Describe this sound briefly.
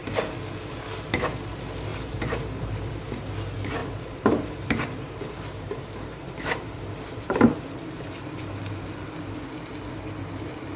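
Tomatoes, shallots and chili paste sizzling in a non-stick wok while a spatula stirs and scrapes through them.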